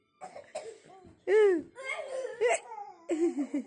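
Laughter from a child and an adult, in short choppy bursts, with a loud high-pitched cry about one and a half seconds in.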